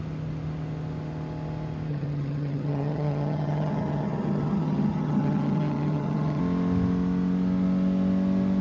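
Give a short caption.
Car engine fed by a Weber 40 IDF twin-choke carburettor, with a straight-through exhaust.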